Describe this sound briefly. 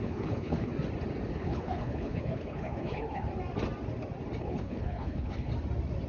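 Freight train of covered car-carrier wagons rolling past close by: a steady loud rumble of wheels on rails, with sharp clicks now and then as the wheels cross rail joints.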